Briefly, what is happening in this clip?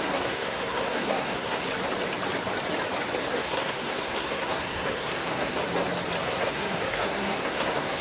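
Steady rain falling: an even wash of noise with many separate drop impacts heard as distinct ticks.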